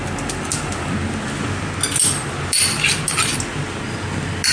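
A few light metallic clinks with a short ring on a stainless-steel mixing bowl, about two seconds in, again around three seconds, and a quick cluster near the end.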